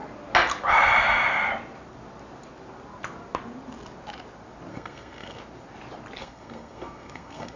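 A sharp click about half a second in, then about a second of loud breathy hiss. After that come crisp bites and chewing on a deep-fried piece of minced meat filled with cheese, its fried crust crunching in small scattered clicks.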